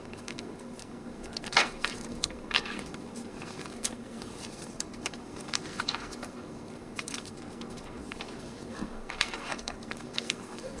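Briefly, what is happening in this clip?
Sheets of origami paper rustling and crinkling as they are folded and creased by hand, with scattered small crackles and taps.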